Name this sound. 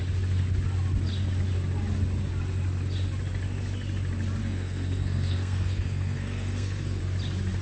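outdoor ambience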